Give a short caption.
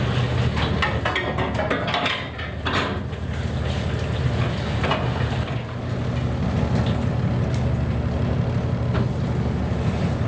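A fishing trawler's engine and deck machinery running with a steady low drone, with scattered clanks and knocks from gear on the working deck.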